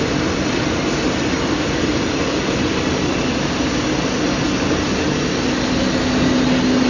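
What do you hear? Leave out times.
Car wash floor mat cleaner machine running.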